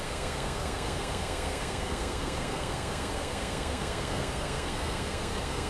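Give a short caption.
Steady rushing cabin noise on the flight deck of an Airbus A320 in flight on approach: airflow over the airframe mixed with engine and air-conditioning hum, unchanging in level.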